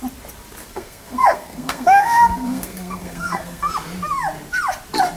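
Three-week-old puppies whimpering and squeaking as they crowd against their mother to nurse: a string of short, high, falling cries, about two a second, starting about a second in.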